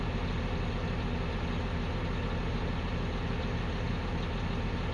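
Caterpillar D6T dozer's diesel engine idling steadily, heard from inside the cab.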